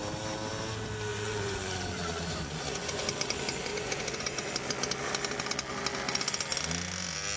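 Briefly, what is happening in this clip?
Small two-stroke engines of gas-powered Go-ped scooters running and revving as the riders pull away, the engine pitch repeatedly rising and falling with the throttle. More than one engine is heard at once.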